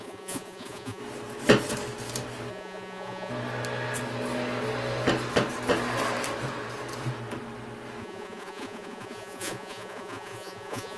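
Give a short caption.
Kitchen knife slicing through a ripe tomato on a plastic cutting board: soft scraping cuts, with now and then a sharp tap of the blade on the board, over a steady low hum.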